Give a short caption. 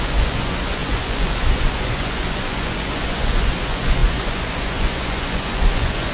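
Steady hiss from the recording's noise floor, like static from an open microphone, with faint low thumps and clicks now and then.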